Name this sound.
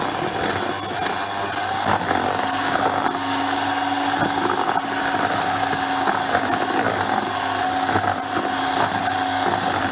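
electric motor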